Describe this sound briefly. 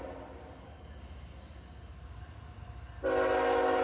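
Freight locomotive air horn sounding about eight blasts, short and long, a chord of several tones, as the train approaches. Under the later blasts the low rumble of the diesel locomotives grows louder as the lead engine draws near.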